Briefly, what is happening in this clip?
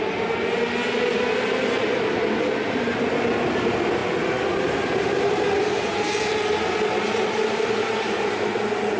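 A pack of small open-wheel dirt-track race cars running at high revs around the track, many engines at once in a steady, loud drone, inside a covered arena.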